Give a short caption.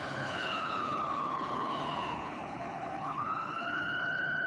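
Aerial ladder fire truck's engine running as it pulls out.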